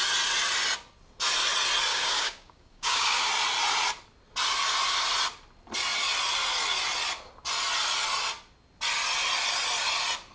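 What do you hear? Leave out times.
Aerosol can of Homax spray-on wall texture spraying onto drywall in about twenty short hissing bursts, each separated by a brief pause.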